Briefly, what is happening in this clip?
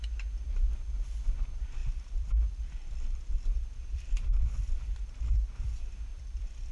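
Strida folding bike rolling down a bumpy dirt singletrack: a steady low rumble with uneven knocks and rattles as it jolts over ruts.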